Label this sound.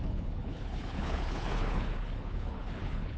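wind and waves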